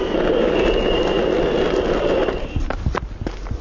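Boosted electric skateboard rolling over asphalt, its wheels and a thin high motor whine running steadily. The rolling and whine stop about two and a half seconds in, followed by a few sharp clicks and knocks.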